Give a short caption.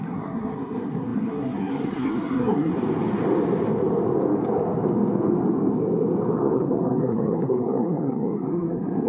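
Twin jet engines of an F/A-18 Hornet, a loud, steady deep rumble as it passes low overhead and flies away.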